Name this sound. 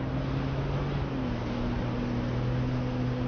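boat engine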